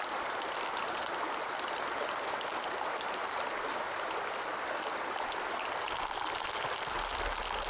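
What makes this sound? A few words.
deep frying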